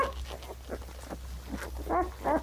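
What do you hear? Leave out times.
A litter of young puppies grunting and squeaking while nursing: many short calls in an irregular stream.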